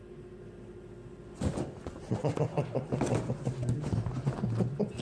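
A cat batting and clawing at a thin wooden board, with a quick irregular run of knocks and scratches starting about one and a half seconds in.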